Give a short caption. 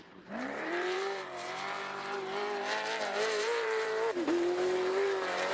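Class 1 unlimited desert racing buggy's engine revving hard. The revs dip and climb several times as it works through a turn.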